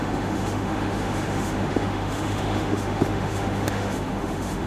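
Marker pen writing on a whiteboard: a run of short, faint strokes, over a low steady hum.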